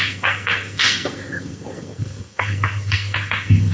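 Chalk writing on a blackboard: a series of short, faint scratches and taps as symbols are written, in two clusters with a pause of about a second in the middle.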